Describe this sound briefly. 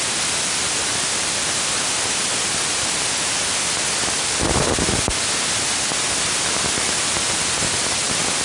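Steady hiss of a blank old film soundtrack, broken by a few sharp pops.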